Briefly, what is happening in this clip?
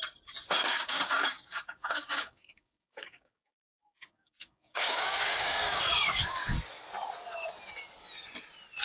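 Hand pop-rivet gun squeezed over and over, a string of sharp clicks and snaps as blind rivets are set into an aluminium cabinet frame.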